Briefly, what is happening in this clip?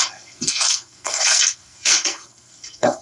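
Rustling noises from hand tools being sorted and handled, likely while a flathead screwdriver is fetched. They end in two sharp clicks.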